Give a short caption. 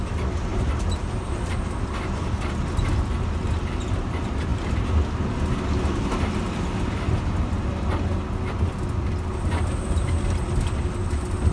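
Steady low rumble of an intercity bus cruising on a highway, heard from inside the cabin: engine and tyre noise with a faint whine that shifts in pitch.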